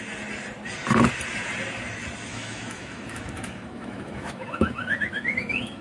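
Hands working on a graphics card on a workbench: one sharp knock about a second in, then near the end a click and a quick run of squeaky ticks rising in pitch as the metal mounting bracket is worked off the card.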